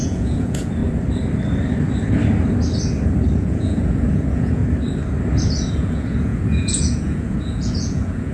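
Birds calling: short, high calls every second or two over a steady low outdoor rumble, with a brief hiss near the end.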